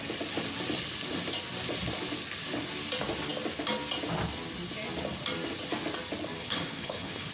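Chopped onions sizzling in a large aluminium pot while a wooden spoon stirs and scrapes them, with a few sharp knocks of the spoon against the pot about halfway through and later.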